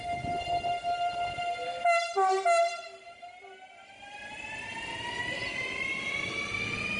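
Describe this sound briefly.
Škoda RegioPanter electric multiple unit.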